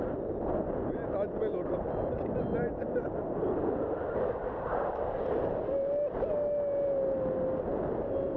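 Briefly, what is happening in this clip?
Loud, steady wind rushing and buffeting over an action camera's microphone in paragliding flight, with a few brief wavering whistles.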